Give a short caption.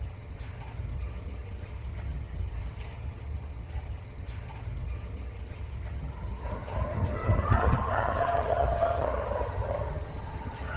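Crickets chirping steadily at a low level, as night ambience.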